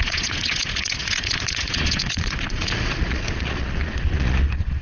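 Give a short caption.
Blizzard wind buffeting the microphone in a loud low rumble, with wind-driven snow pelting it in a dense crackle.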